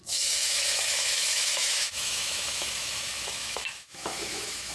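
Diced onion and grated carrot sizzling as they hit hot bacon fat in an enamelled cast-iron pot, stirred with a wooden spoon with a few light taps. The sizzle starts suddenly about a quarter second in, is loudest at first and settles lower after about two seconds.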